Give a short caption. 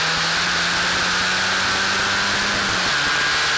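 Formula 2000 race car's engine heard from the cockpit at speed.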